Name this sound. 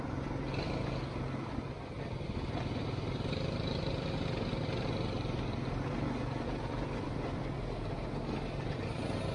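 ATV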